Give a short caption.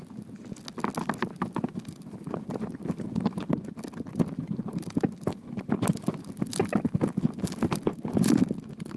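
Muffled underwater noise picked up by a submerged camera in a river: a low rumble of moving water with irregular clicks and knocks.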